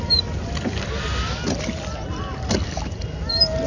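Wooden rowboat being rowed on a lake: a few sharp knocks from the oars over a steady low rush of water and wind, with faint shouts and chatter from other boats.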